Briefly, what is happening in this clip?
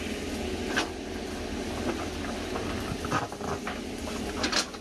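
JCB backhoe loader's diesel engine running steadily under load while the backhoe bucket digs into rocky soil and brush, with scattered sharp knocks and scrapes of the bucket striking stones and earth.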